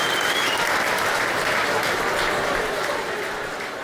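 Live audience applauding, with a shrill sustained whistle in the first second, the whole sound fading steadily down as the recording ends.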